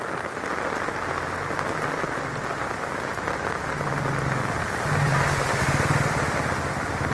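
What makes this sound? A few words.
rain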